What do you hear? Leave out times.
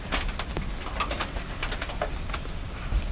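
A bird calling, among scattered irregular clicks and light knocks.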